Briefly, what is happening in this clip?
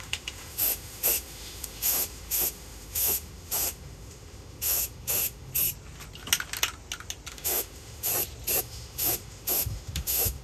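Aerosol spray can spraying rust-preventive paint onto freshly cut sheet-metal edges, in many short hissing bursts with a few longer sprays.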